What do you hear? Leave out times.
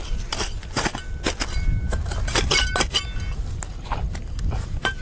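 Digging in rocky ground with a steel hand trowel and bare hands: many sharp clicks and knocks of stones and gravel, some trowel strikes on rock ringing briefly.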